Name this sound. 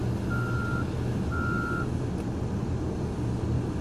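bulldozer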